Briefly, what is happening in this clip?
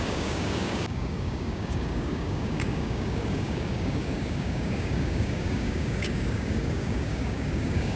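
The Rhine Falls: a large volume of falling and churning river water, a loud, steady rush with no breaks.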